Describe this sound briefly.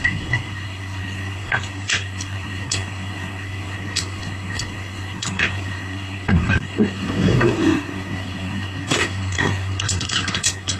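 Wooden chopsticks and a wooden spoon clicking and scraping against a ceramic bowl and plate while eating.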